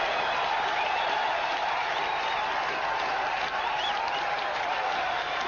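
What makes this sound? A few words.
crowd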